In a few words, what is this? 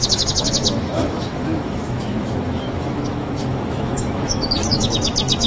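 bird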